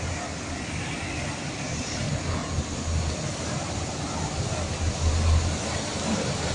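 Automatic train wash plant spraying water onto a slowly passing passenger coach: a steady hiss of spray over an uneven low rumble, with one short sharp sound at the very start.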